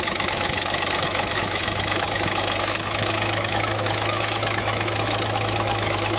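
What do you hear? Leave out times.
An engine idling steadily at an even, unchanging speed.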